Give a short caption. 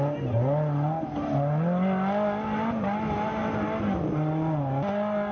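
A Maruti Suzuki Gypsy's engine revving hard under load, its pitch rising and falling repeatedly and held high for stretches, as the 4x4 spins its tyres through mud and climbs a steep dirt slope. Spray and churning mud hiss under the engine note.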